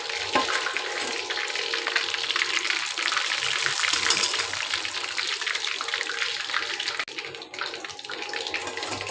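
Battered fish frying in hot oil in a kadai: a steady crackling sizzle that has settled to a gentle level, the sign the fish is cooked through. About seven seconds in, the sizzle cuts off suddenly, leaving quieter sparse clicks.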